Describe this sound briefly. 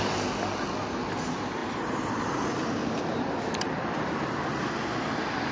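Steady highway traffic noise, cars and lorries passing.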